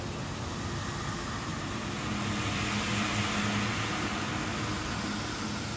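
B&W 2000 eight-cylinder, double-acting two-stroke diesel engine running, a steady mechanical hum under an even hiss.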